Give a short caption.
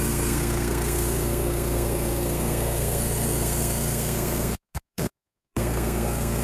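Small gasoline engine of a belt-driven pressure washer running steadily under load while a rotary surface cleaner is worked over concrete; the pump holds pressure without starving for water. The sound drops out completely for a moment several times.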